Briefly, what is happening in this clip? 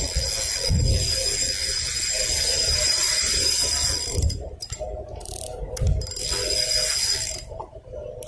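Fishing reel's drag buzzing as a hooked fish pulls line off against a drag set too loose.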